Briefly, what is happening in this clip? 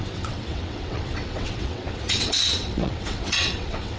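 Eating utensils clinking against a stainless steel bowl and plate: chopsticks laid down.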